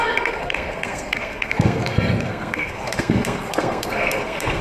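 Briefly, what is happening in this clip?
Table tennis rallies: the plastic ball clicking quickly and evenly off the table and rubber paddles in several runs of rapid ticks.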